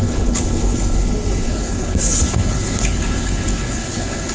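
Computer mouse clicking: a few faint clicks, the two sharpest about half a second apart a little past two seconds in, over a low steady hum.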